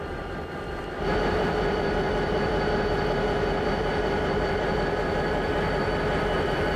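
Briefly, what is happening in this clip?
Reading & Northern EMD diesel locomotives, led by a GP39RN, running as they roll slowly past: a steady engine drone with several held tones.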